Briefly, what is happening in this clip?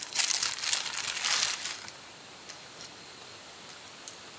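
Rustling and crinkling of handled material, with scattered light clicks and knocks.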